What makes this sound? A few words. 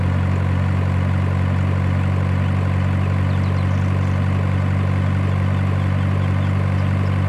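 truck engine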